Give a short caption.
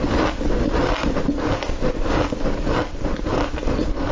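Close-miked crunching and chewing of mouthfuls of freezer frost: the ice crystals crackle in a dense, continuous run of small crunches between the teeth.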